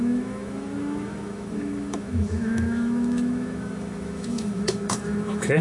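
A few faint clicks from a pen tip pressing the repaired metal button plate of an HME COM6000 intercom belt pack: one about two seconds in, then two close together near the end. A low steady hum runs underneath.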